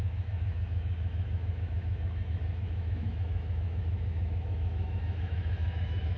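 Distant Cessna Citation business jet's turbofan engines whining, with the whine slowly rising in pitch near the end as the engines spool up for takeoff. A steady low rumble runs underneath.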